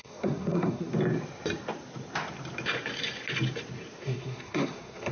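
Hard plastic propeller of a Watersnake trolling motor being handled and slid onto the motor's shaft: a series of light, irregular clicks and knocks, several close together in the first second and a half and two more near the end.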